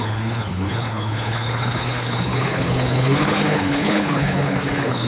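Jet boat engine running at speed, its pitch rising and falling with the throttle, with a high whine that follows it and the rush of water.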